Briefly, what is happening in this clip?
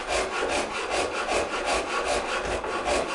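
Saw rasp shaping the back of a wooden Telecaster guitar neck in quick, repeated rasping strokes, roughing in a facet of the neck's carve.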